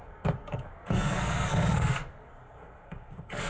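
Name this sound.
cordless drill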